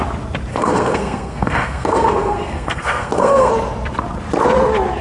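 Tennis rally: a ball struck back and forth with rackets, four sharp hits about 1.3 seconds apart, the last three each followed by a player's short grunt.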